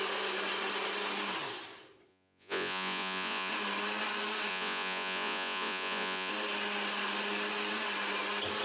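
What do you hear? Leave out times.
Countertop blender motor running steadily, blending carrots and ginger with water.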